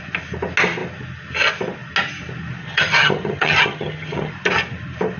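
Wooden spatula scraping and stirring grated dried coconut across a dry pan as it is roasted, a run of irregular rasping strokes about once or twice a second.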